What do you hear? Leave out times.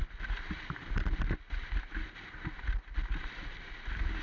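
Mountain bike rolling fast down a dirt singletrack, heard through an action camera riding on the bike or rider: a continuous rumble of tyres and wind on the microphone, with frequent knocks and rattles as the bike hits bumps.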